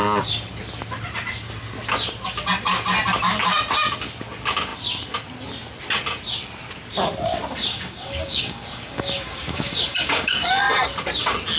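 Domestic geese calling with short, soft clucking notes, a few louder honks about ten seconds in.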